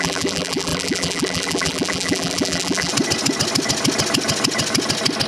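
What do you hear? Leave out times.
1957 Cushman Husky single-cylinder, air-cooled flathead four-stroke engine running steadily at idle, a rapid, even beat of firing pulses.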